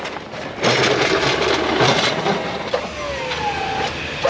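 A pickup's snowplow blade scraping over hard-packed snow and shoving it up into a pile, with uneven crunching and scraping over the truck's engine running under load.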